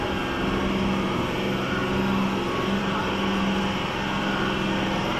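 Steady engine drone of a passenger train idling at the platform, with a low held hum.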